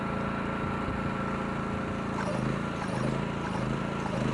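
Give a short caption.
Lure-coursing machine's motor running steadily as it drags the lure around the course.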